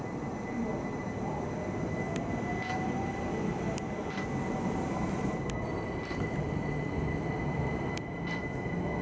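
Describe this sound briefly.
Southern Class 377 Electrostar electric multiple unit pulling out past the platform: a steady rumble of wheels and running gear under a constant high tone.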